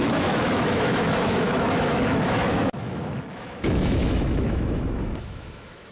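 Roar of a BrahMos missile launch: a loud, sustained blast that cuts off abruptly about two and a half seconds in. After a short quieter stretch, a second blast starts suddenly and dies away over a second or two, leaving a low steady rush.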